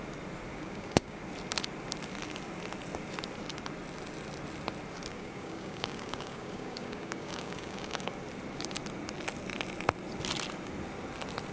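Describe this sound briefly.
Steady hum of a shop kitchen with scattered light clicks, taps and crackles of hands working at the counter while donuts are decorated.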